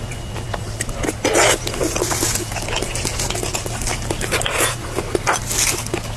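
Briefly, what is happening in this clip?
Close-up eating sounds of beef bone marrow being sucked and slurped out of roasted bones, with many short wet mouth smacks and clicks, over a steady low hum.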